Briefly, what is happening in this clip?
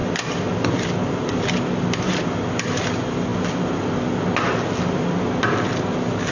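Metal spatulas tapping, chopping and scraping on a steel ice cream roll cold plate.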